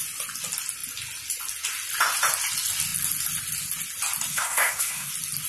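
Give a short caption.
Hot oil sizzling steadily around boiled eggs frying in a kadhai.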